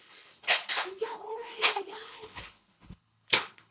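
Three sharp pops of a spring-powered Nerf dart blaster being fired, about a second in, just under two seconds in, and near the end.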